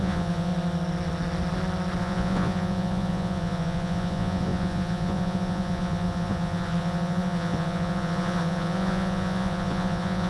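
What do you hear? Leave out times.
A drone's propellers and motors buzzing steadily as it hovers, heard loud and close from the drone's own camera.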